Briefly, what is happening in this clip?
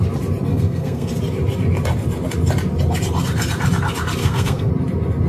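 Electric toothbrush running steadily while brushing teeth, its buzz mixed with the scrub of bristles in the mouth.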